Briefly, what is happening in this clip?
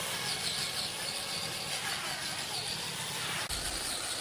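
A heavy machine's engine running, its low rumble pulsing unevenly, with high metallic squeals coming and going.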